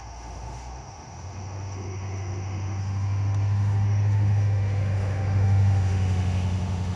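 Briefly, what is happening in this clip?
Crickets or other insects chirring steadily in a grassy field.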